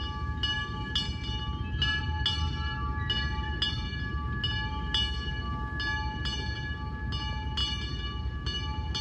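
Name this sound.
steam locomotive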